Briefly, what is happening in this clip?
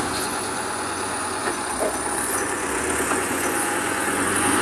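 Bulldozer's diesel engine running steadily, with a few faint knocks.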